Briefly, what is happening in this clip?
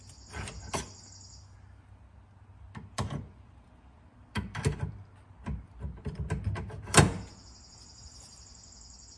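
A new aluminium golf-cart front wheel hub assembly being slid onto and fitted over its steel spindle: a series of metal clicks and knocks.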